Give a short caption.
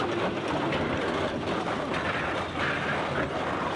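A waterlogged Mercury Cougar being dragged up a concrete boat ramp by a tow truck, its wheels and body scraping and crunching over the concrete, with the tow truck's engine running.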